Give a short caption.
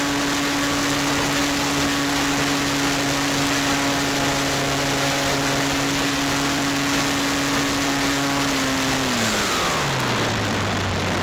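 RC model Cessna's propeller motor, picked up by the onboard camera and recorded loud and distorted, running at a steady high pitch.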